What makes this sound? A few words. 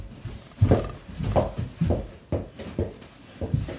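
basketball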